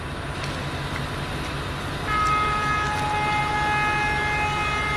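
A diesel train's engine running with a steady low pulsing rumble; about halfway in a locomotive's multi-tone air horn sounds one long chord that carries on past the end.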